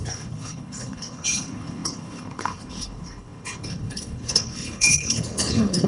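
Hand tools and metal parts clinking and tapping: scattered light metallic clicks over a low steady hum, getting busier and louder in the last couple of seconds.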